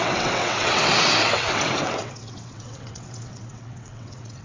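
Water spray hissing steadily onto a freshly waxed car hood, cut off about two seconds in. Faint dripping and trickling follow as the water beads and runs off the waxed paint.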